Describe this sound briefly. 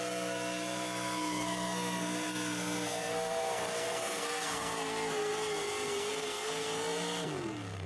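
Tractor-pull vehicle's engine at full throttle during a pull.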